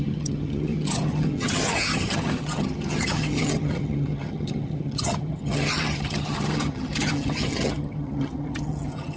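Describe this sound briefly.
Chips dipped in a creamy dip, bitten and chewed close to the microphone.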